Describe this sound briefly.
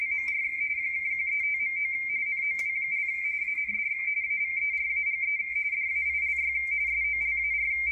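Baudot radio teletype (RTTY) signal of the W1AW ARRL bulletin, 170 Hz shift, heard through a Yaesu FTdx10 receiver on 80 meters: a steady pair of high tones warbling rapidly back and forth as the characters are sent. A strong, stable signal that the radio decodes cleanly.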